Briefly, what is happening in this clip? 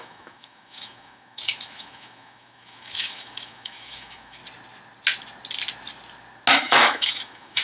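Scissors snipping the ends of a satin ribbon on a paper tag, a few scattered short cuts with light paper handling between them.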